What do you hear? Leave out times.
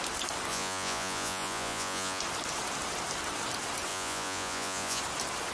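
Gentle rain falling steadily: an even hiss with scattered sharp ticks of individual drops striking.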